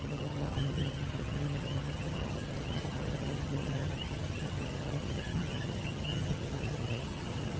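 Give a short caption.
Steady low rumble of a lava fountain erupting from a fissure.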